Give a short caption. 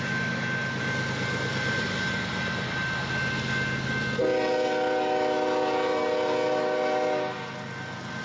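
Canadian Pacific ES44AC diesel locomotives working hard under load, hauling a heavy freight up a grade, their engines running steadily.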